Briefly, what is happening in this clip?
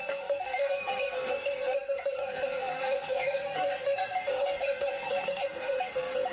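Many bells on a flock of walking sheep clanking together in a steady, dense jangle.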